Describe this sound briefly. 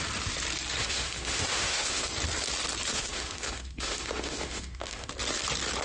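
Plastic bubble wrap crinkling and rustling as it is handled and unwrapped, on and off.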